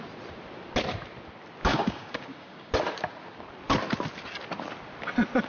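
Axe blows splitting firewood logs on a chopping stump: four sharp, cracking strikes about a second apart as the wood splits.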